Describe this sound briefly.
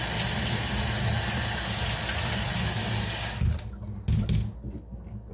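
Kitchen tap running water onto cut potatoes in a strainer.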